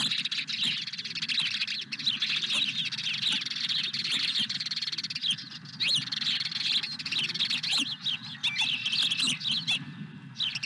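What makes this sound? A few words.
bird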